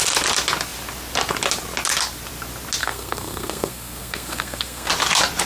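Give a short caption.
Plastic packet of dried bonito flakes crinkling and crackling in repeated bursts, with short pauses, as hands open it and dig flakes out.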